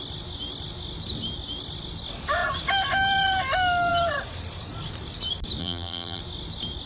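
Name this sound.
rooster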